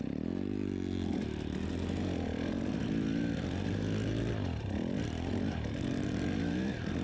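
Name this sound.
pit bike engine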